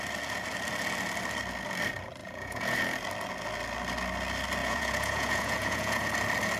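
Home-built pulse motor with a 3D-printed magnet rotor running loudly at speed: a steady mechanical running noise with a high whine, dipping briefly about two seconds in before settling again.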